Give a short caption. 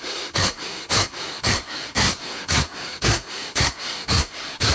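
Kapalabhati breathing.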